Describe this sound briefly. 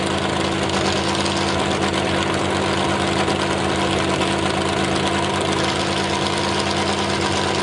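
Square-body Chevy mud truck's 413 cubic-inch V8 with open headers idling steadily.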